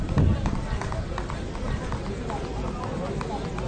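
Voices of people talking in the background, not made out as words, with footsteps as the holder of a hand-held phone walks. A low rumble on the microphone about half a second in is the loudest moment.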